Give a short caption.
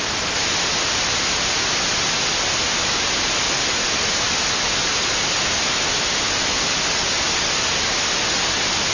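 Steady, loud hiss of static like white noise, even and unchanging, with no engine, tool or other sound standing out above it.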